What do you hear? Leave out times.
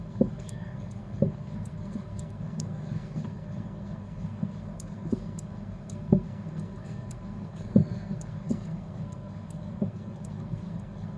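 Metal knitting needles clicking and tapping against each other at irregular intervals while knitting with strips of cloth, over a faint steady hum.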